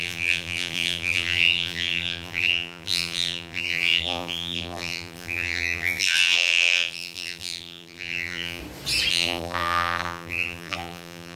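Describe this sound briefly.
Aviary birds calling.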